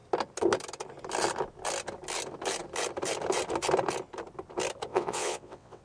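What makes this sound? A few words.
ratchet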